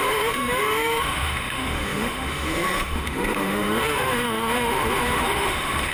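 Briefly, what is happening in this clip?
KTM 125 two-stroke motocross bike's engine revving up and dropping back again and again as the rider shifts through the gears, with wind noise on the on-bike camera.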